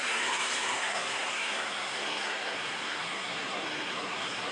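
Helibras AS350 B2 Écureuil helicopter in flight on approach, its single turboshaft engine and rotors making a steady noise that swells to its loudest about half a second in.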